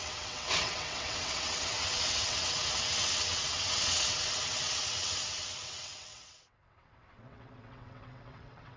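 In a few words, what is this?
steam locomotive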